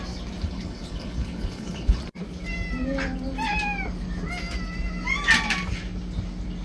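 Several hungry house cats meowing for their canned food: one rising-and-falling meow at the start, then a run of overlapping meows in the middle, the loudest a little before the end.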